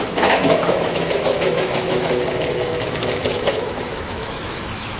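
Skateboard wheels rolling over a concrete floor: a steady rumble with scattered clicks, easing off slightly in the last second or so.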